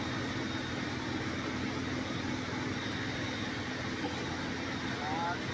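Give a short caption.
Fire truck engine running steadily at a constant pitch, under the chatter of a crowd.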